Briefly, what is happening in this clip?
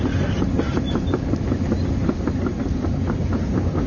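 Hyundai crawler excavator running, its diesel engine humming steadily under a fast, even clanking of the steel tracks as it travels.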